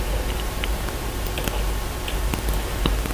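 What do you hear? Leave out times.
Computer keyboard keys and mouse clicks, scattered and irregular, over a low steady hum.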